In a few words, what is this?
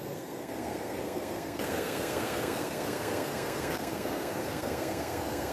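stream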